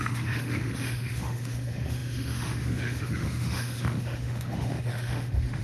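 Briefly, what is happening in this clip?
French Bulldog puppies at play, making scattered short high-pitched squeaks and yips, over a steady low hum.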